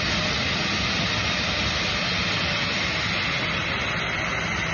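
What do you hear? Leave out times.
Boeing 737 jet engines running at idle as the airliner taxis in and stops at the gate.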